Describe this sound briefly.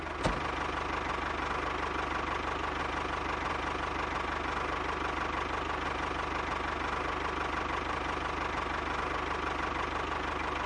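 Tractor engine running steadily.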